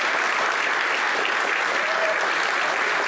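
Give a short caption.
Audience applauding, a dense steady clapping that starts at once and keeps going without letting up.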